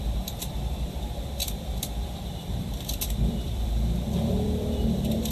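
Rubber bands being pulled off a phone, snapping against it in a handful of short sharp clicks. The bands had clamped a freshly glued replacement screen while the adhesive set. A low rumble runs underneath, a little louder in the second half.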